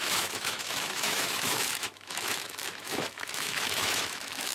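Clear plastic packaging bag crinkling as it is handled and pulled out of a box, in irregular rustling bursts with brief lulls about two and three seconds in.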